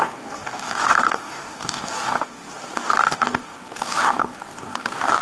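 Kayak paddle strokes in a Feathercraft K1 folding sea kayak, about one a second: each stroke brings a burst of water splashing with clicking creaks, over a steady wash of sea noise.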